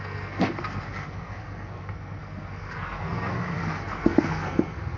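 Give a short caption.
Jeep engine at low crawling revs, revving up and falling back in several throttle blips as it climbs over rocks.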